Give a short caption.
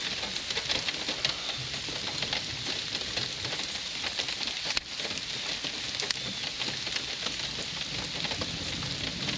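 Steady rain falling.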